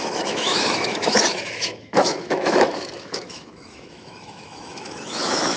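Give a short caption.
R/C monster truck driving fast across loose dirt, its motor and tyres scrabbling and kicking up dirt.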